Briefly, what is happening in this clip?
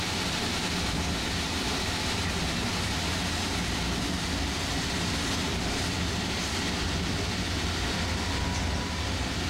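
O-Train Confederation Line light-rail train running at speed, heard from inside the passenger car: a steady low rumble of wheels on the rails.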